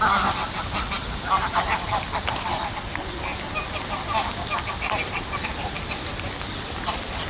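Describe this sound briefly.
A flock of greylag geese honking and calling.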